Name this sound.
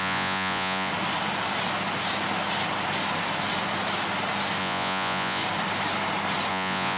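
spray can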